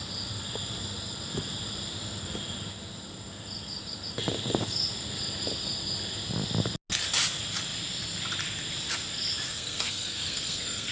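Crickets and other insects chirping in steady high trills, some in pulsing chirps, with low handling thumps and rustles from the moving phone. The sound cuts out for an instant about six and a half seconds in.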